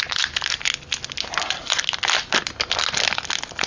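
Shiny black wrapper of a blind-bag enamel pin crinkling and crackling as fingers work it open, in a run of irregular crackles with a few louder ones.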